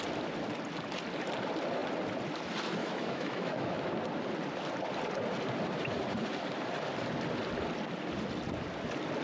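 Small sea waves washing against a rocky shore, a steady noisy wash, with wind noise on the microphone.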